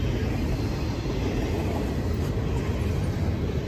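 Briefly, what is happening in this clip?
CSX freight train's cars rolling past at a grade crossing: a steady rumble of steel wheels on rail with clickety-clack over the rail joints and a faint high wheel squeal.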